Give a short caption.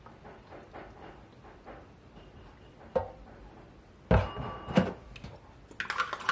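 Kitchen tap running into a stainless steel sink as plastic feeders are rinsed under it, with scattered knocks of plastic against the sink.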